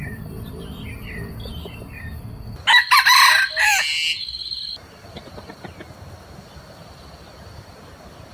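A junglefowl rooster, the trap's decoy bird, crows once about three seconds in: one loud call lasting about a second and a half. Faint small-bird chirps come before it.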